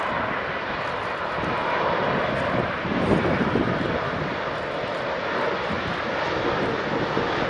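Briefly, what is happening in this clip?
Boeing 787-8 Dreamliner on final approach.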